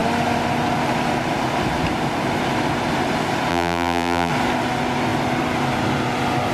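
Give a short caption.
John Deere 850K crawler dozer's diesel engine running steadily as the dozer pushes sand with its blade.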